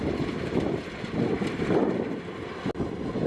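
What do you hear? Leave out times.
Kubota rice combine harvester running while it cuts and threshes rice: a steady engine and machinery noise.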